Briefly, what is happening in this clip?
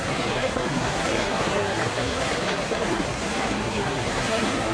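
Freight train of trailer-carrying flatcars rolling past close by, with a loud, steady noise of steel wheels running on the rails.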